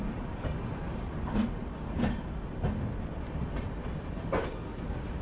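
Passenger train rolling slowly, a steady low rumble with about half a dozen uneven clacks of the wheels over the track, the loudest near the middle and toward the end.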